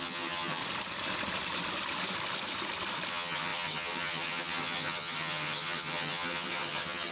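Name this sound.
stream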